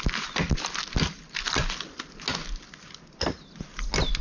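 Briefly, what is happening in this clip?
Wood being chopped and cracked while branches and poles are cut for a shelter.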